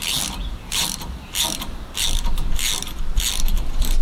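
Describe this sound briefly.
T-handle Allen wrench being turned in the set screw of a collar on a side dump trailer's tarp roller arm, loosening it.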